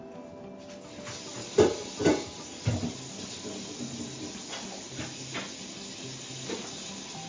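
Kitchen tap turned on about a second in, water running steadily. A few clunks of dishes come soon after.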